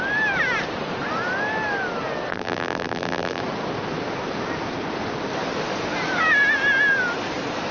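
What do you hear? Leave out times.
Steady surf and wind noise on the microphone.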